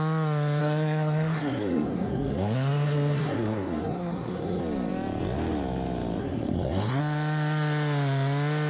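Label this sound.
chainsaw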